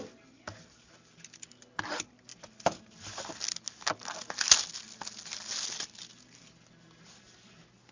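Plastic shrink-wrap being torn and crinkled off a sealed box of hockey cards. A few sharp taps of the box being handled come first, then a crackling stretch from about two and a half to five and a half seconds in.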